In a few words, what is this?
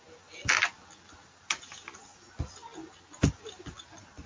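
computer mouse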